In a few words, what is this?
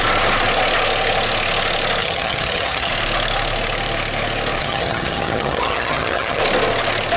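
wood chipper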